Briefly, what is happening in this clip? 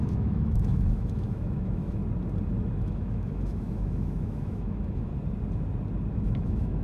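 Car driving along.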